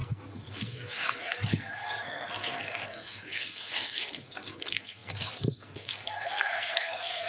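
Hands squishing and rubbing a wet spice paste into the skin of a raw whole turkey on a wooden board, with small knocks of the bird against the board. Two drawn-out animal calls and small birds chirping sound in the background.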